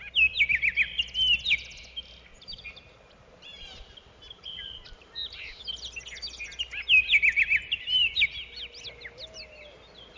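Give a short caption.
Several songbirds singing: short chirps, quick trills and whistled notes in phrases with pauses between them, over a faint steady background hiss.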